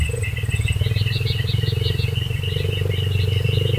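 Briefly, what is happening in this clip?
Evening chorus of insects by a river.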